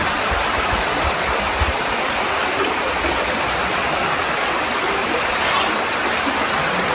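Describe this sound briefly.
Running water rushing steadily, like a mountain stream or channel flowing nearby: an even hiss with no breaks.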